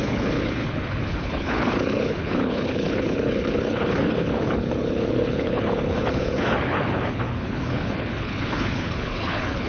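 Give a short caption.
Dirt bike engine running under way, heard from the rider's own bike, its pitch rising and falling with the throttle.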